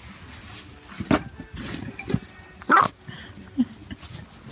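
Corgi puppy giving one short bark about three seconds in, with a sharp click a little earlier.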